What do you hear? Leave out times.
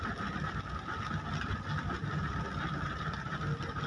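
Steady rain on a car, heard from inside the car.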